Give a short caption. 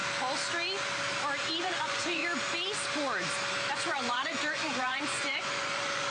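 Bissell Spot Clean Pro portable carpet deep cleaner running steadily: its motor holds one constant mid-pitched whine over a rushing suction hiss while the hand tool is worked over the carpet.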